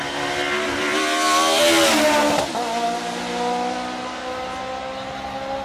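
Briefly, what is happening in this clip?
DTM touring-car racing engines at full throttle on a hill climb, three cars passing in turn.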